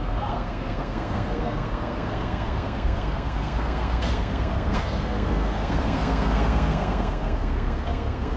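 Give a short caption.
City street ambience with a steady low traffic rumble.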